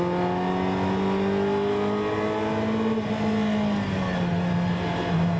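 Ferrari 328's V8 engine heard from inside the cabin on track, its revs climbing slowly under power, then dropping about four seconds in and running steady.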